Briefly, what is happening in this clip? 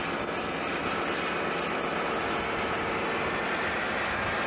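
InterCity 125 (HST) diesel power cars passing at close range: a steady engine roar with a whistling tone over it, together with the rumble of the train on the rails.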